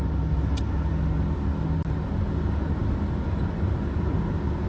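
Steady low rumble of road and engine noise heard inside a car cruising along a highway.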